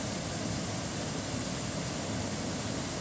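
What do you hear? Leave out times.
Waterfall cascading over stepped rock ledges into a shallow pool: a loud, steady rush of falling water.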